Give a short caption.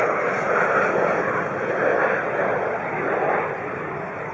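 Cessna Citation business jet's twin turbofans at takeoff power as it climbs out just after lift-off.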